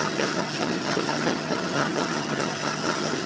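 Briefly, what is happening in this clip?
Passenger coaches of a steam-hauled excursion train running on the track. A steady rush of wheel and rail noise carries the clickety-clack of wheels over rail joints, heard from beside the moving coach.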